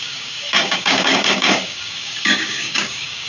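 Chopped onions frying in oil and ghee with a faint steady sizzle. About half a second in comes a quick run of loud metal spoon clinks and scrapes, with a few more single ones later, as red chilli powder is spooned into the pan.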